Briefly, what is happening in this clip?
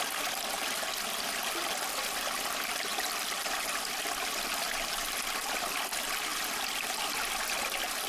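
Steady running water, like a trickling stream, even and unbroken throughout.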